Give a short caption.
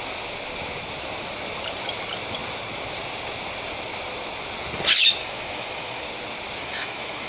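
Wild birds calling: three rapid rattling series of evenly spaced notes, the loudest sounds, with one sharp single call and scattered faint high chirps between them.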